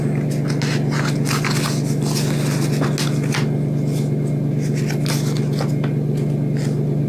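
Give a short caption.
A sheet of thin A4 printer paper being handled and folded by hand: soft rustles and short crinkles.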